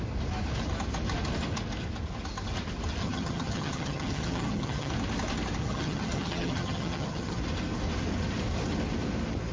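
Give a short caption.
Engine and road noise of a moving bus heard from inside the passenger cabin, steady throughout, with frequent rattles and knocks from the bus body.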